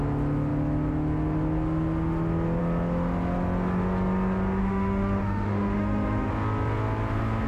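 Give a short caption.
A race car's engine heard from inside the stripped, caged cabin, pulling steadily under load on track.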